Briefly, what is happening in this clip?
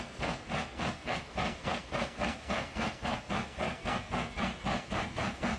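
Southern Railway S15 class No. 847, a two-cylinder 4-6-0 steam locomotive, chuffing at speed: a fast, even beat of exhaust blasts that grows steadily louder as it approaches.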